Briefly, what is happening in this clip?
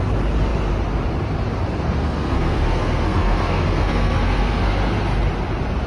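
Scania single-deck city bus pulling away and driving past.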